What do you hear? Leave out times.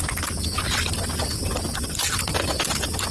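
Close-miked chewing with many short wet mouth clicks and lip smacks from a person eating big mouthfuls of curried meat and rice by hand.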